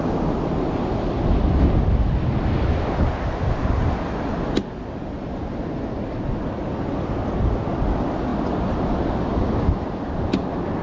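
Wind buffeting the microphone over the rush of water on a small fishing boat under way at sea, a steady low rumbling noise. Sharp knocks of gear against the boat come about four and a half seconds in and twice near the end.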